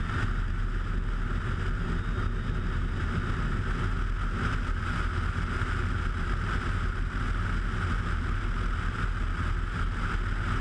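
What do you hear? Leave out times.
Bushcaddy ultralight floatplane in level flight: its engine drones steadily, mixed with wind rushing over a camera mounted outside on the wing strut.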